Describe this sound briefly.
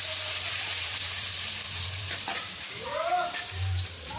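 Sliced onions sizzling in hot oil in an aluminium pot: a loud hiss that is strongest as they go in and eases slowly, with clicks of a spoon stirring them.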